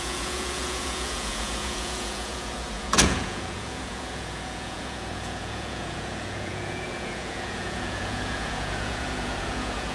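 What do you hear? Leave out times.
Mercedes-Benz W124 coupe's M104 straight-six idling steadily after a cold start.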